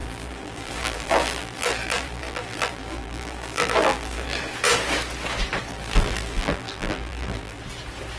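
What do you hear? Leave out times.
Plastic kitchen trash bags rustling and crinkling as they are handled, a fresh bag shaken open and fitted into a step trash can.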